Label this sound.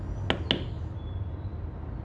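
dimmer switch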